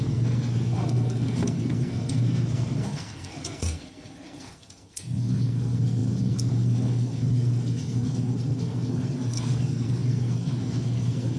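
Light clicks and taps of a phone's small charging board being handled and clamped into a PCB holder, over a steady low hum. A sharp knock comes about three and a half seconds in, then the hum drops out for about a second and a half before resuming.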